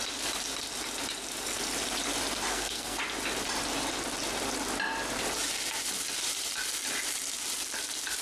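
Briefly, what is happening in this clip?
Chopped garlic sizzling and crackling in hot oil in a non-stick pan.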